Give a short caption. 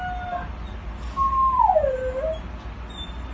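Dog crowing like a rooster, a howl-like call in three parts: a short soft note.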